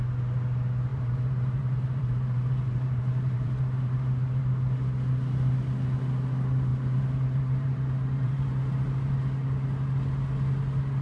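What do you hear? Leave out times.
Steady engine and tyre drone heard inside a car's cabin at motorway cruising speed.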